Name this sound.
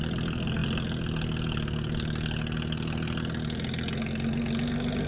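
car exhaust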